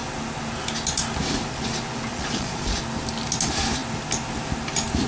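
Scattered clicks of a computer mouse and keyboard keys, a few at a time, over a faint steady hum.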